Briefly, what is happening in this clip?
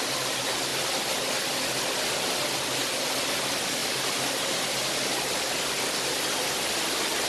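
Steady rushing background noise of a public aquarium viewing hall, even and unbroken, with a faint low hum underneath.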